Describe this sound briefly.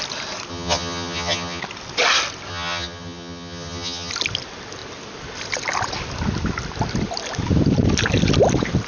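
Water splashing and trickling around a plastic kayak in irregular short bursts.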